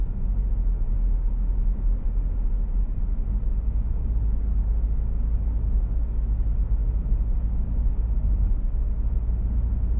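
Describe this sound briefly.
Steady low rumble of a car driving at road speed, with tyre, road and engine noise heard from inside the cabin.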